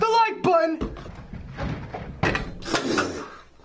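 A shouted exclamation, then a spray bottle of 409 cleaner hissing into a face, with a sharp knock about two and a half seconds in.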